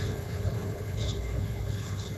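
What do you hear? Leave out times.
Gas stove burner running steadily under a metal plate of oil cups, with a low rumble and a steady hum.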